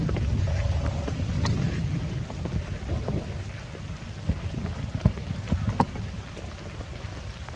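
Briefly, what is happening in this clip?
Steady rain, with scattered sharp drop hits and a few louder taps.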